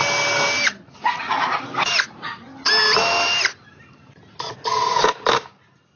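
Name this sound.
power drill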